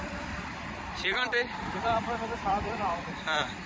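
Steady road and traffic noise heard from a moving bicycle, under a few short phrases of men's speech.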